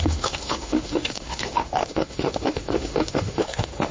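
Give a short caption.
Close-miked chewing and crunching of crumbly dry white clay: a dense, continuous run of sharp crunches and wet mouth sounds as the pieces are bitten and ground down.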